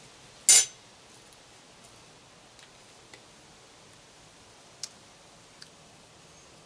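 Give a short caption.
Mouth and metal spoon sounds of tasting a spoonful of sauce.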